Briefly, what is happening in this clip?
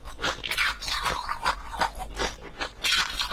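A person biting and chewing a slab of ice: a steady run of sharp, crisp crunches as pieces snap off and are crushed between the teeth, with a few louder bites scattered through.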